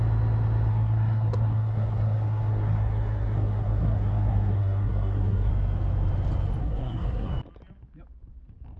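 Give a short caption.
Peterbilt semi-truck's diesel engine running steadily while driving, heard from inside the cab as a deep, even drone with road noise. A faint high whine rises and falls a couple of times.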